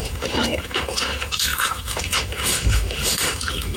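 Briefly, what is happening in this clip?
A person chewing a mouthful of rice noodles and meatballs, with small scattered clicks of a spoon against the soup bowl.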